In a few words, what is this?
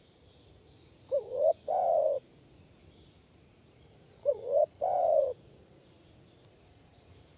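dove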